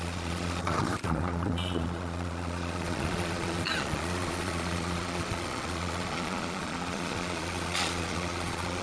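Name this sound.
diesel engine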